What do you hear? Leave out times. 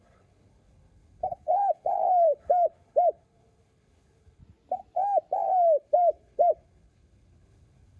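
Spotted dove cooing.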